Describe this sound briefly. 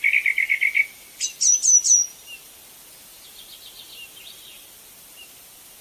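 Songbirds singing.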